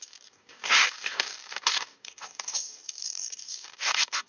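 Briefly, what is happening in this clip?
Lipstick tubes and clear acrylic organizer trays clicking, clattering and scraping as they are lifted out and set back into a makeup drawer, in an irregular run of small knocks.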